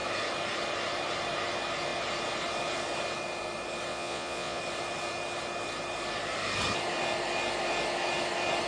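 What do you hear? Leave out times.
iTeraCare handheld terahertz wand running, giving a steady hair-dryer-like whir with a constant hum and a faint high whine.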